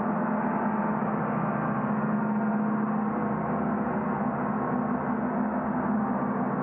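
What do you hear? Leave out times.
Gong played continuously, a sustained dense wash of many overlapping tones with no separate strikes.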